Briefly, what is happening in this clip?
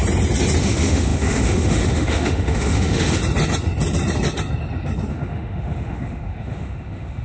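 KRL electric commuter train passing close by.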